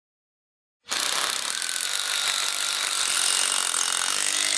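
Cordless driver running at speed, driving a self-tapping masonry screw through a timber batten into a hollow concrete block. It starts about a second in, runs steadily with a faint whine, and drops off sharply near the end.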